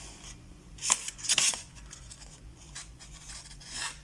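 Paper rustling as a printed delivery waybill is handled and lifted: a few short crinkles, the loudest about one and a half seconds in, over a faint steady low hum.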